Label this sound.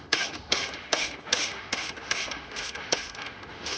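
ratchet wrench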